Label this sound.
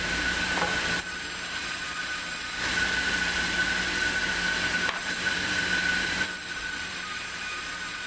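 band saw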